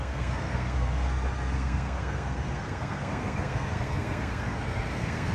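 Street traffic: a motor vehicle's engine giving a low, steady rumble over general road noise, growing louder just after the start.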